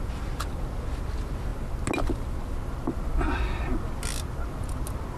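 A few separate sharp clacks and knocks of loose rocks being handled and set against each other, with a short scrape, over a steady low rumble.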